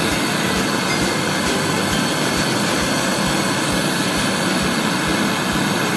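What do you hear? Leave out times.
Portable gas-canister torch flame burning with a steady rushing noise as it heats a copper pipe joint on a refrigerator compressor for brazing.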